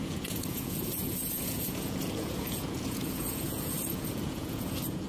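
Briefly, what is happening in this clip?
Cast net being handled: soft rustling and light clinking of its weighted lead line.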